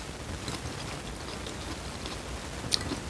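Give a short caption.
A man eating noodles in spicy soup: chewing, with scattered sharp clinks of a metal fork and spoon against a ceramic bowl, a few of them ringing briefly.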